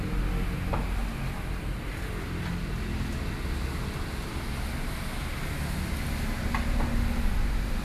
Zhongyang N. Rd., Beitou Dist. - Chat
Chat, Traffic Sound, Rainy days, Clammy cloudy, Binaural recordings, Zoom H4n+ Soundman OKM II